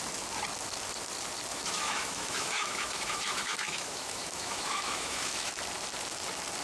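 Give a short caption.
Grated aged-pumpkin pancakes sizzling in oil on a cast-iron pot-lid griddle.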